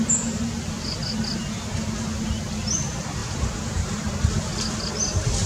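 A steady low buzz, as of a flying insect, with a few short high chirps and, twice, a quick run of three high notes.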